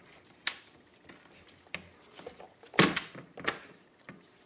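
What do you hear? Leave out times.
Steel balls from a Ford power steering gearbox's recirculating-ball piston dropping and clinking onto a sheet-metal tray as the piston is worked off the worm shaft. The clicks come at irregular intervals and vary in loudness, mixed with knocks and short scrapes of the metal parts being handled.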